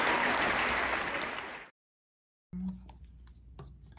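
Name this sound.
applause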